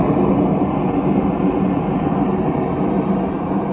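Single-burner propane forge running at about 6 pounds of gas pressure: the burner makes a steady, low rushing noise.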